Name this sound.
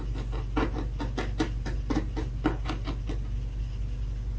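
tapping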